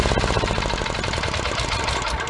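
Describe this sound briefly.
178F single-cylinder air-cooled diesel engine, a Yanmar clone, running steadily.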